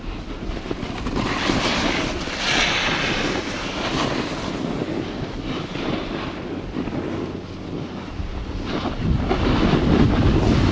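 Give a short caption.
Wind buffeting the camera's microphone while snowboarding downhill, mixed with the board's edge scraping over snow, swelling louder in several surges through the turns.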